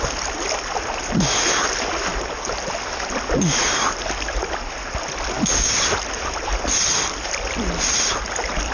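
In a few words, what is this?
swimming splashes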